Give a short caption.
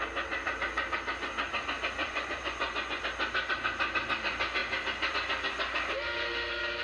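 Grand Trunk Western 4-8-4 steam locomotive #6325's whistle blowing a chord of several notes.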